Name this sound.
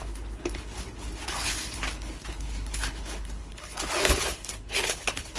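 plastic film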